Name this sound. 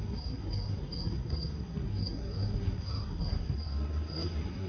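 cricket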